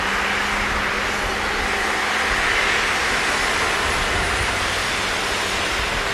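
Airbus A330-300's Rolls-Royce Trent 700 jet engines running at low taxi power as the airliner rolls slowly along: a steady rushing hum over a low, fluctuating rumble.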